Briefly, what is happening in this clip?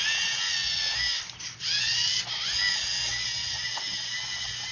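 Lego Mindstorms robot car's electric motors and plastic gears whining as it drives.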